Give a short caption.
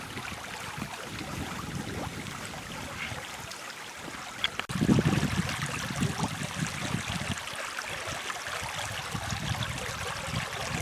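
Water of a small stream running steadily. Wind buffets the microphone in low rumbling gusts.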